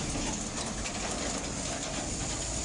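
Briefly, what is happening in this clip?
Diesel engines of loaded trucks working up a steep climb.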